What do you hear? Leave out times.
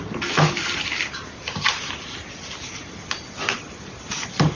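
Fresh green bean pods snapped by hand.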